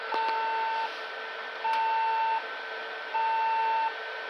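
HP Compaq desktop PC's motherboard beeping a POST error code: long single-pitched beeps, each about three quarters of a second, repeating every second and a half, over the steady hum of the running machine. The machine shows no picture, and its memory slots are empty.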